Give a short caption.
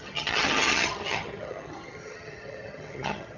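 Household kitchenware being handled at a Turkish coffee machine.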